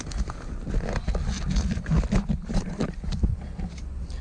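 Hands working on a motorcycle's airbox: an irregular run of clicks, knocks and scrapes over a low rumble.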